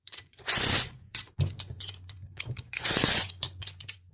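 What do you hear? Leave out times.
Cordless impact driver with a socket on an extension running nuts down onto the bolts of a brake actuator's clamped halves. Four short bursts.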